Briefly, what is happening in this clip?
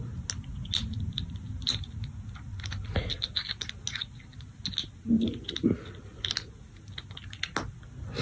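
Small plastic toy pieces being handled, with scattered light clicks and brief rustles.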